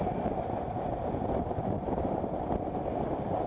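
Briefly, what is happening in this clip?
Steady wind rush on the microphone mixed with the engine and road noise of a Kawasaki Versys motorcycle riding at road speed.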